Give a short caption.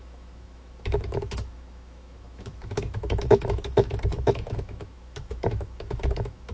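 Keystrokes on a computer keyboard: a few short bursts of typing with pauses between them.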